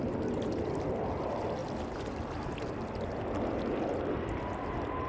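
Jet airliner engines rumbling, with an engine whine that comes in near the end and slowly rises in pitch.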